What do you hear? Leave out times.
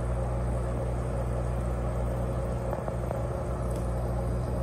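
Steady low mechanical hum with no other clear events.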